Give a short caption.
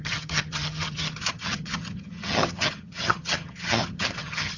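Soaked, mushy Bio Mio bio-soap being lathered into thick foam: a dense, wet crackling and squishing of foam and bubbles.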